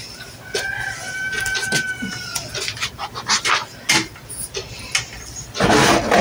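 A paper page of a thick, worn Quran being turned, giving a short rustle near the end. Before that, a faint drawn-out animal call lasts about two seconds, with a few soft clicks.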